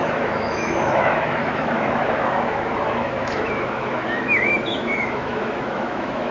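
Distant Eurocopter EC135 helicopter passing overhead, its rotor and turbine noise a steady drone. A few short bird chirps come through about a second in and again around four to five seconds in.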